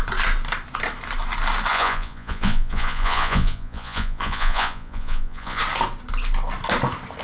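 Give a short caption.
Trading-card hobby box being opened and its card packs torn open by hand: irregular tearing and crinkling of pack wrappers and rustling cardboard, with a few knocks from the box.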